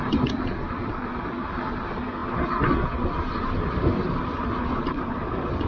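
Steady rush and rumble of wind over the microphone and tyres on pavement, from an electric bike riding at about 19 mph, with a few faint clicks.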